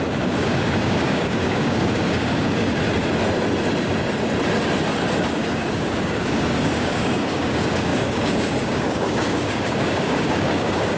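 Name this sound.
freight train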